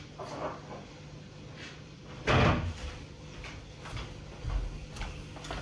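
A single sharp knock about two seconds in, with faint small clicks and handling noises around it.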